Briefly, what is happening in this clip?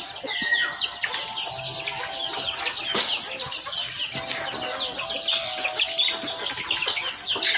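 Chickens clucking amid a constant high chatter of many peeping chicks.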